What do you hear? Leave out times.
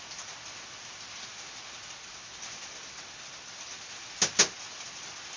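Clicks and taps of a Honda XR500 carburetor and its small metal parts being handled and worked on at a workbench.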